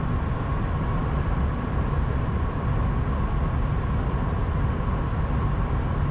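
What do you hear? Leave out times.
Steady rushing noise inside an Airbus A320 cockpit, with a constant whine running through it and no change in level.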